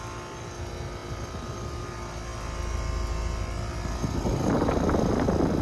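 Trane XR central air-conditioner condensing units running, the LG scroll compressor and condenser fan giving a steady hum with several held tones. From about four seconds in, a loud rough rumble builds as the fan's discharge air buffets the microphone held over the top grille.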